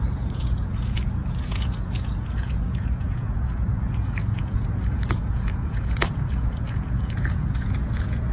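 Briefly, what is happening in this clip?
Dog chewing a raw chicken leg quarter, crunching through the bone with irregular sharp cracks and crunches. A steady low rumble runs underneath.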